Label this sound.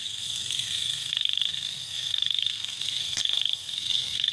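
frog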